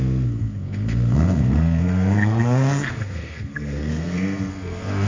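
Small rally car's engine revving hard while it circles a barrel, its pitch climbing and falling several times as the throttle is worked, with a sharp dip near one and a half seconds in.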